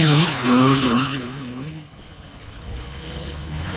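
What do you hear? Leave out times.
Several youth dirt bikes passing one after another, their engines revving up and down as the riders work the throttle.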